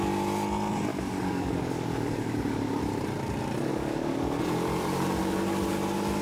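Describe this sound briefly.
ATV (quad bike) engine running under way on a dirt trail, its pitch climbing and dropping several times as the throttle is opened and eased off, with rough rumble and hiss from the ride.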